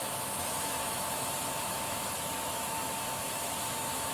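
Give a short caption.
Steady aircraft turbine noise on a flight line: a constant whine over a loud, hissing rush.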